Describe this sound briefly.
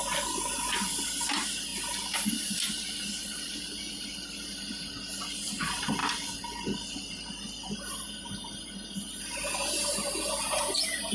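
JCB 3DX backhoe loader digging and dumping earth: a steady rushing engine and hydraulic noise with scattered knocks and clatters from the bucket and falling soil.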